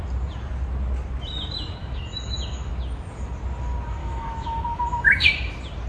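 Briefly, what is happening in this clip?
Forest birdsong.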